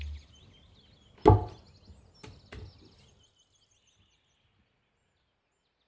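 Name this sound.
thump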